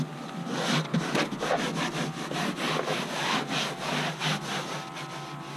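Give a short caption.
Hands rubbing and pressing glue-wet canvas down onto the camper's wooden side, an irregular run of scraping strokes as the fabric is smoothed and worked flat.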